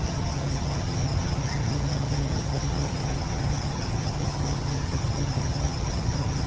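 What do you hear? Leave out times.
Crickets chirping in a steady, fast, even pulsing trill, over a constant low background rumble.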